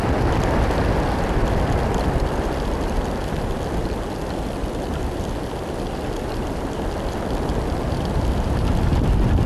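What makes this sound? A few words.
wind noise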